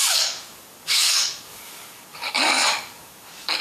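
A man's four short, forceful sniffs and snorts through the nose, about a second apart, faked as if sucking a rubber band up his nose.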